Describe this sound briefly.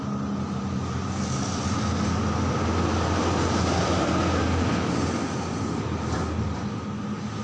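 Steady mechanical rumble with a constant high hum, swelling and easing slightly in loudness.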